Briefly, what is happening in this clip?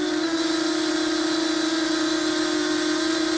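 Electric motors and propellers of a ZMR hexacopter drone whining steadily in flight, close to the onboard camera, the pitch wavering slightly as the throttle shifts.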